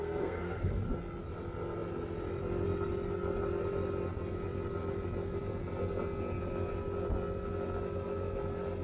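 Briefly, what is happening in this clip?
Motor scooter's engine running steadily at road speed, with wind noise on the microphone.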